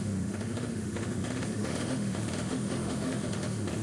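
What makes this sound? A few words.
motorcycle engine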